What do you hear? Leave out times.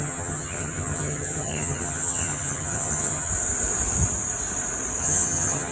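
Wind rumbling and buffeting on the phone microphone while riding an electric unicycle.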